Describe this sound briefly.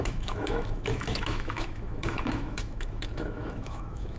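Century eggs being cracked and peeled by hand.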